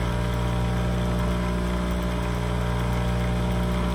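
Bench buffer motor running steadily with a constant hum, its spinning buffing wheel polishing a Glock 19's polymer frame held against it.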